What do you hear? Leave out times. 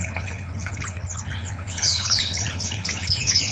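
Small birds chirping and calling, many short high falling notes repeated throughout, over a steady low hum.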